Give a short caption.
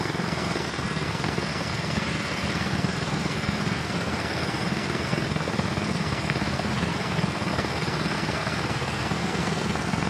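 Several turbine helicopters running close by, rotors turning for takeoff: a steady, dense rotor and engine noise with a thin high turbine whine on top.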